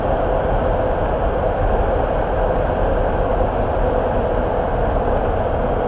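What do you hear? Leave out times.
Car engine and tyre noise heard from inside the cabin while driving, a steady rumble.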